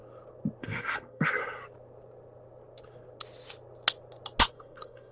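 Aluminium LaCroix sparkling-water can opened by its pull tab: a short sharp hiss of escaping carbonation about three and a half seconds in, followed by a few clicks from the tab.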